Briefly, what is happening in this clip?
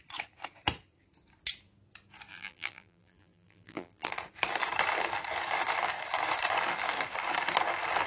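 A hand-cranked coffee grinder with scattered metallic clicks and rattles.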